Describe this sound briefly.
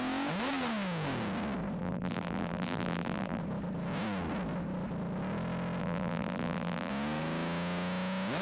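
Big-bike motorcycle engine with an aftermarket Villain muffler, idling steadily and revved in three bursts. Each rev rises and falls quickly back to idle.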